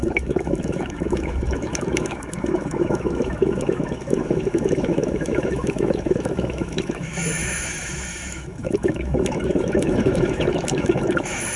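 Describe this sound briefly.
Scuba diver breathing through a regulator underwater: four short hissing inhales, between longer stretches of exhaled air bubbling and rumbling.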